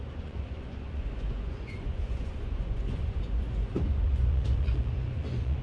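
Kowloon Motor Bus engine heard from inside the cabin: a low hum that grows louder from about a second in, with a steadier, stronger drone setting in about halfway. Light clicks and rattles from the cabin come and go.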